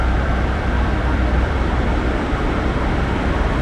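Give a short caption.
Cabin of a JR Hokkaido 261 series diesel train running in toward a station: a low, steady rumble.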